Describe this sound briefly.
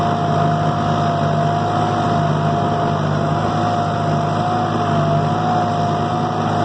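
Kubota compact diesel tractor running steadily as it drives, heard from the operator's seat.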